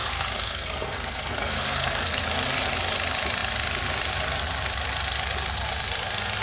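1995 Jeep Grand Cherokee's engine running steadily as it drives the dirt obstacle course, under a steady noisy background.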